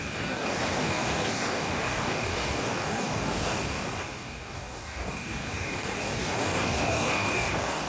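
Surf washing onto a sandy beach, swelling twice, about a second in and again around seven seconds, with some wind noise on the microphone.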